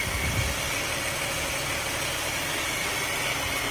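2003 Cadillac CTS 3.2-litre V6 idling steadily, heard from the open engine bay, with a faint steady high-pitched tone over the engine noise.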